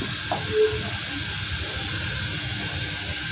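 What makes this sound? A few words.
pot of milk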